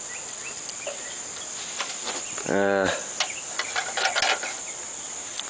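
A steady high-pitched drone of crickets, with a short hummed voice sound about halfway through and a few sharp clicks and taps just after it.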